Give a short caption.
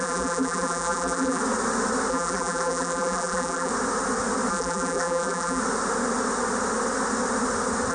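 A swarm of Japanese honeybees in flight, the colony pouring out during swarming: a dense, steady hum of countless wingbeats.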